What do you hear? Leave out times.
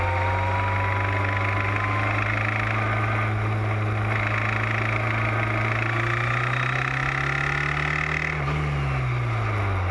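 Onboard sound of a small open-wheel race car's engine at racing speed. The revs hold steady.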